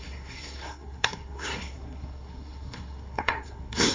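Wooden spoon and chopsticks knocking and scraping against earthenware stew pots, with a few sharp clicks about a second in and again near the end, over soft eating noises.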